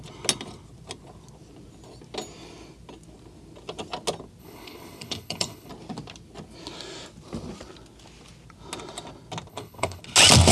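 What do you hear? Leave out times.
Small screws and a sheet-metal cover plate being handled, with light clicks and ticks.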